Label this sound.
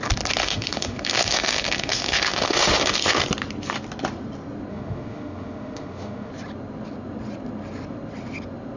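card pack wrapper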